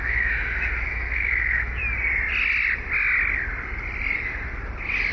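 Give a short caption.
Canada goose goslings peeping: a run of many short, high chirps, with a couple of falling peeps, over a steady low rumble.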